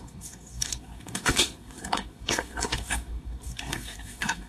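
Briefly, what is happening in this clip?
Folded paper leaflet being handled and unfolded: scattered soft crinkles and clicks of paper.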